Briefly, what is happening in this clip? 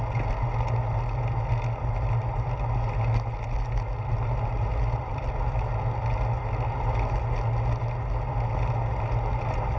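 Steady wind and road rumble picked up by a handlebar-mounted GoPro Hero 4 on a bicycle rolling along a concrete sidewalk, heavy in the low end.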